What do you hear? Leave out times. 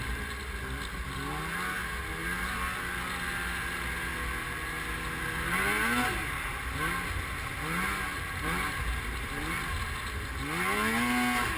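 Snowmobile engine running along a trail, its pitch climbing and dropping again and again as the throttle is worked, with four louder surges of revving.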